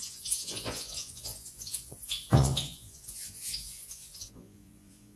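Cooking oil poured into a hot metal kadai, with fine crackling from the oil, and a single thump about two seconds in; the crackling dies away near the end.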